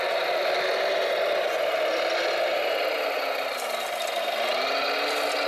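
Radio-controlled Volvo L250G wheel loader model running with a steady mechanical whir as it raises its loaded bucket. The pitch drops about three and a half seconds in and rises again near the end.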